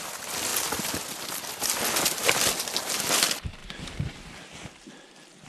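Dense rustling and crackling of dry brush, twigs and fallen leaves being pushed through and handled close to the microphone. A bit past halfway the crackling cuts off abruptly, leaving quieter scattered knocks and a few low thumps.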